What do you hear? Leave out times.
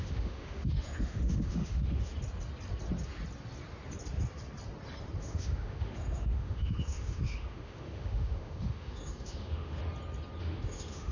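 Songbirds chirping: many short, very high, thin calls repeated over and over, over a low rumble.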